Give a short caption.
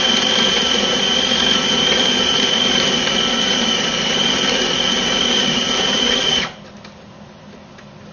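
Electric food processor grinding raw chicken with breadcrumbs.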